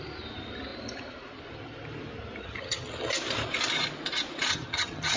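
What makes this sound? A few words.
camp stove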